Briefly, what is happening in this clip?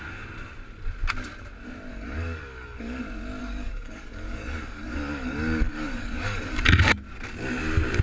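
A 250-class enduro dirt bike's engine revving up and down over rough single track, its pitch rising and falling with the throttle.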